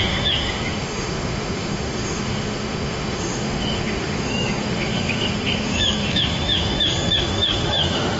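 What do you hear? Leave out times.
A bird singing.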